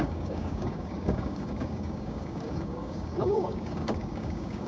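Small fishing boat's engine idling under wind noise on the microphone, with a few sharp knocks.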